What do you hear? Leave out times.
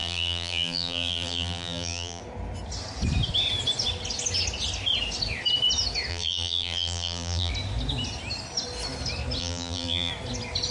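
Small birds chirping, many short high calls running on.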